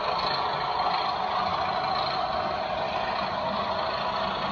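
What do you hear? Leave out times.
Model Class 37 diesel locomotive's DCC sound decoder playing its English Electric engine sound through the model's small onboard speaker, running steadily as the train passes.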